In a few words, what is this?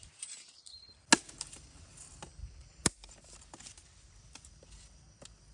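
knife chopping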